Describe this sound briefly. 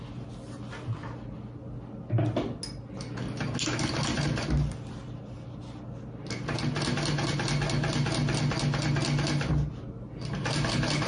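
Kingmax GC0302 industrial sewing machine stitching in runs.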